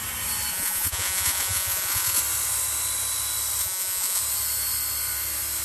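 Handheld electric belt file running steadily with an 80-grit sanding belt, grinding the steel edge of an axe.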